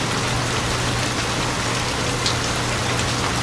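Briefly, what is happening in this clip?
Steady rain falling: an even hiss with scattered ticks of single drops, over a low steady hum.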